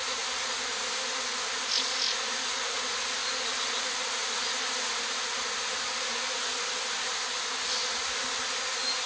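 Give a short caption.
A swarm of honeybees humming steadily as it crawls back into its hive.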